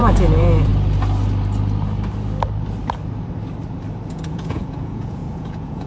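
Low steady hum of a car engine running, heard inside the cabin. It is loudest at the start and eases off over the first couple of seconds, with a few faint clicks later on.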